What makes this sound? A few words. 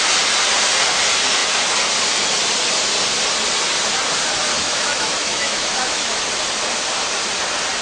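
pressure washer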